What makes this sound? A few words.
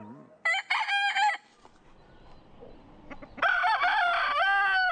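rooster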